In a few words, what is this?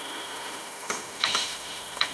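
tweezers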